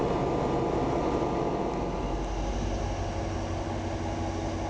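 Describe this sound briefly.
Vossloh G 1206 diesel-hydraulic locomotive running close by, a loud steady engine rumble with a mechanical whir.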